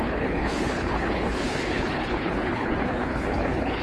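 Sandwich panel production line running: a steady mechanical noise from the roll-forming section's rollers and chain drives as the panel passes through, over a constant low hum.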